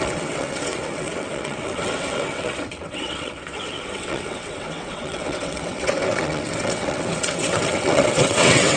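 Electric drive motors and gearbox of a kids' Peg Perego ride-on tractor, upgraded to an 18-volt DeWalt battery and 4000 rpm motors, running as it drives. The sound grows fainter as the tractor moves away, then louder as it comes back near the end.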